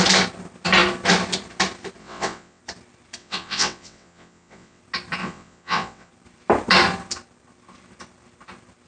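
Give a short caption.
Irregular small clicks, taps and scrapes of hands working on a snare drum's metal hoop and tension rods while changing its head. A few longer scraping stretches and some sharper single knocks come in between.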